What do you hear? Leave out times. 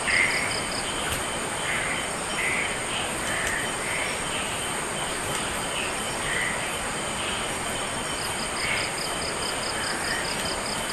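Night insect chorus: a steady high-pitched insect drone.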